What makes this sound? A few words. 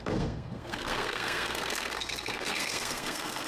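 cereal bag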